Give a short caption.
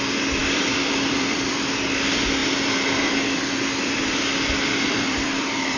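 Hand-held hair dryer running continuously: a steady motor hum under rushing air, blowing wet acrylic paint across a canvas.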